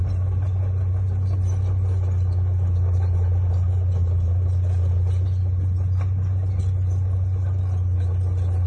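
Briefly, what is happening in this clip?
Heavy earthmoving machine's diesel engine running steadily, a constant low drone without revving or pauses.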